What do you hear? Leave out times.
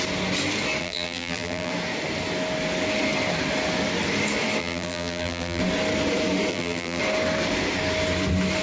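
Stick vacuum cleaner running on carpet: a steady motor whine over the rush of air, as the head is pushed back and forth.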